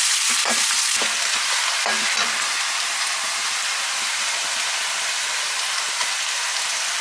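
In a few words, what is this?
frying food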